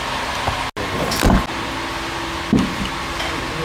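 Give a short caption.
Workshop sounds of front-brake work on a car.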